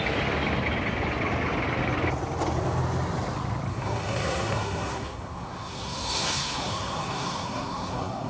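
Road-traffic noise, a steady rumble of vehicles on nearby roads, with two hissing swells about halfway through.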